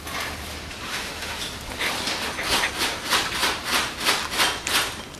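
American Eskimo puppy chewing on a cotton rope tug toy: a run of short, noisy chewing sounds about three a second, starting about one and a half seconds in.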